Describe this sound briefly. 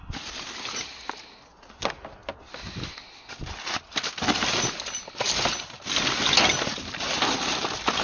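Rummaging through junk in a dumpster: hard scrap and debris clattering and clinking, with many irregular knocks.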